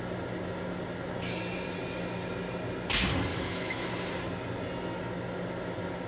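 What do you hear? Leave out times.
Steady hum of an M7 commuter railcar heard from inside its restroom.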